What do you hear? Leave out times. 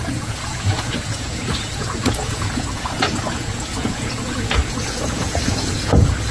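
Water trickling from a pipe into a metal basin, with scattered small clicks and knocks.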